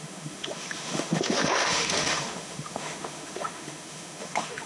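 Hooked redfish splashing and thrashing at the surface beside a kayak: a burst of water noise about one and a half seconds in that lasts about a second. A single sharp knock comes near the end.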